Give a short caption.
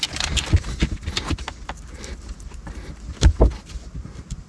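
Small clicks and handling noises from crimping a blue butt connector onto bilge pump wires.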